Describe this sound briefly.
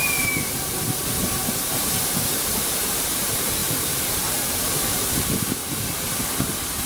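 A steam-hauled train running, heard from a carriage window of a train behind DR class 44 steam locomotive 44 1486-8: a steady rush of running noise with dense low knocking from the wheels and locomotive.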